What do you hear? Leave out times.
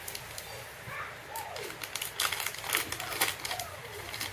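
Soft crinkling and many small irregular clicks from a seed packet and a plastic seedling tray being handled while zinnia seeds are sown into the cells.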